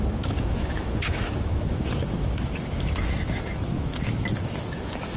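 Scattered faint snaps and clicks of dry sticks and kindling as a small campfire is laid and lit, about seven sharp ticks spread irregularly over a low background hiss.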